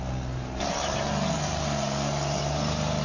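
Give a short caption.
Solis 5515 tractor's diesel engine running hard under load while dragging a heavy harrow through dry soil, a loud, steady engine note.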